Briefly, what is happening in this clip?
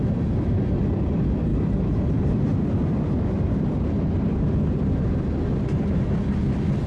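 Union Pacific freight train rolling steadily past, a continuous rumble of wheels on rail with some clickety-clack. Faint high wheel squeals come and go briefly.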